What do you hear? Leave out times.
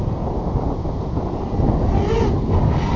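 Wind buffeting the microphone. Through it.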